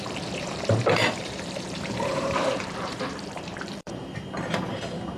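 Thick green mutton gravy bubbling faintly in a pot as a ladle stirs it, with one brief clatter about a second in.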